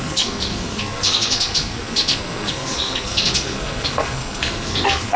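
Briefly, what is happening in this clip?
Betong rooster clucking.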